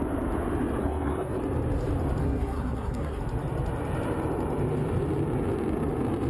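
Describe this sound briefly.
F-16 fighter jet flying at a distance: loud, steady jet engine noise.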